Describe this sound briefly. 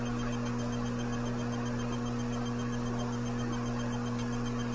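Steady low electrical hum with faint background hiss, unchanging throughout.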